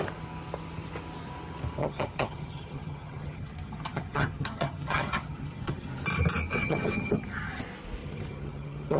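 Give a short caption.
Galley items being handled.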